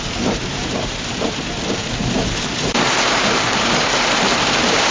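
Heavy thunderstorm rain beating on a car's roof and windows, heard from inside the car. About two and a half seconds in it jumps to a louder, steady hiss.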